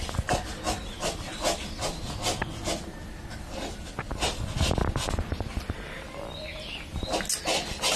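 Handling noise: rubbing and scattered light clicks, louder about four and a half to five and a half seconds in. Near the end come a few sharper knocks as a metal pot lid is handled.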